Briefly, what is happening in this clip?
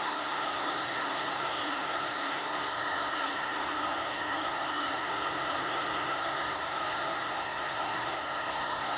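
Electric belt sander running steadily, a constant whine over a hiss, as the edge of a curved wooden piece is sanded smooth on its belt.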